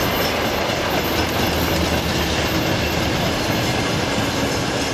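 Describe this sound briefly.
Freight wagons rolling past at speed: a steady rumble of steel wheels on the rails with a rhythmic clickety-clack.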